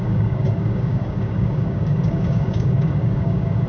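Seibu 2000 series electric train running, heard from inside the leading car: a steady low rumble with a few faint clicks.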